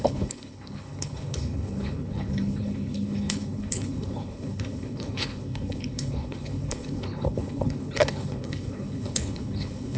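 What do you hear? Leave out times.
Kitten suckling milk replacer from a nursing bottle.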